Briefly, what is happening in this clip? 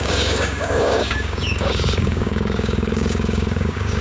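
Cheetah purring steadily, a fast even pulsing, in contentment while being groomed by meerkats.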